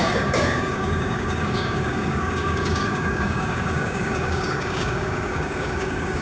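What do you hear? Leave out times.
24 V 250 W brushless rear hub motor spinning a 700c wheel with no load at its top speed of about 32.6 km/h, giving a steady whine over a low hum.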